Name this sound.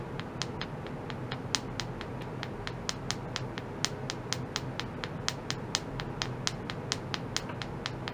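tapping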